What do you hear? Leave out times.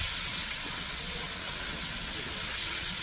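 Bulleid Merchant Navy class steam locomotive No. 35018 British India Line standing at a water stop, escaping steam giving a steady hiss.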